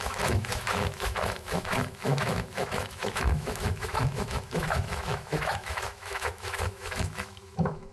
Tubbing wet fake leather. Very annoying sound.